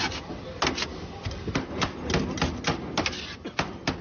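Chicken shawarma being chopped with metal blades on a steel griddle: sharp, uneven metal-on-metal clacks, about two to three a second.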